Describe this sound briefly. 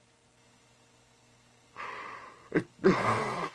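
A person's breathy outbursts.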